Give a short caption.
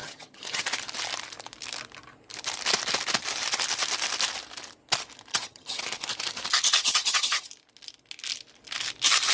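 Hands handling candy packaging.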